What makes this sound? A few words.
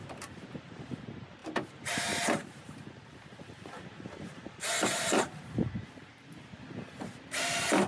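drill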